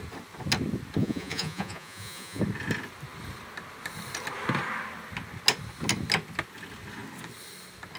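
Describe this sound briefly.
Spare wheel cable winch of a 2013 Fiat Doblo being wound up by hand with a cranked winder bar.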